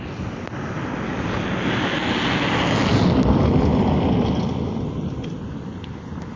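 A car speeding past on an unpaved dirt road, its engine and tyre noise swelling to a peak about halfway through and then fading away.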